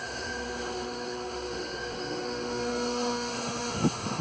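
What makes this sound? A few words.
RC plane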